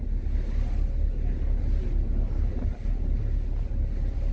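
Wind buffeting the microphone over a steady low rumble, with a faint steady engine hum beneath, as on the open deck of a moving ferry.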